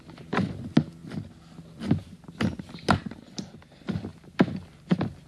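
Hands squishing and poking slime, giving an irregular run of short sharp wet clicks and pops, a few each second.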